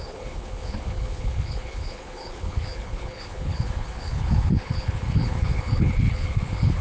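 Crickets chirping, a high chirp repeated evenly about two to three times a second, over a low uneven rumble that grows louder in the second half.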